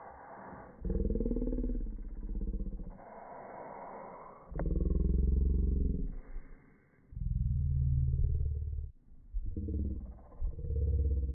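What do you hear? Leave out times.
A man's voice, heavily muffled and distorted with its high end missing, so that it comes across as a growl rather than clear words.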